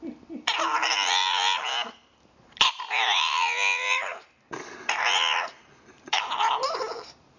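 A bulldog puppy vocalizing in a series of drawn-out, wavering calls: four main calls of about half a second to a second and a half each, with short gaps between them.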